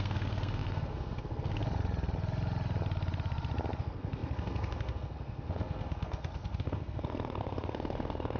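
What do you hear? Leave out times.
Royal Enfield 350's single-cylinder engine running as the motorcycle is ridden.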